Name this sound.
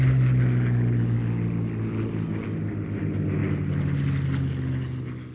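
aircraft engine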